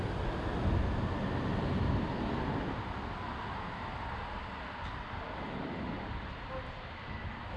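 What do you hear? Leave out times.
Steady town-centre traffic noise with vehicles passing, heard from a moving bicycle.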